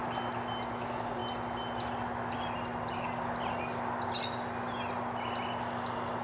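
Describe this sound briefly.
Virginia rails calling.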